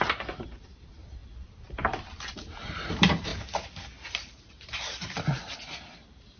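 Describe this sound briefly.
Hands handling a coin and tools on a wooden workbench: a few sharp clicks and taps, with rustling and scraping sounds between them.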